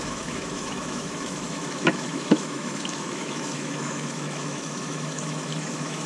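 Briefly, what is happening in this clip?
Pliers clicking against a broken screw in the plastic wheel axle housing of a Polaris 280 pool cleaner as it is worked loose.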